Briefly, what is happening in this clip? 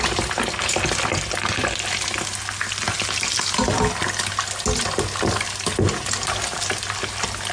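Fish deep-frying in hot oil in a wok: a steady crackling sizzle, with a few sharp clicks of a metal slotted skimmer against the pan as the fish is turned and lifted out.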